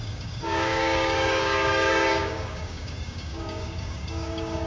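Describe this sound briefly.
Amtrak Auto Train's GE P42DC Genesis diesel locomotives sounding their several-note horn in a series of long and short blasts as the train approaches: the grade-crossing signal, repeated for successive crossings.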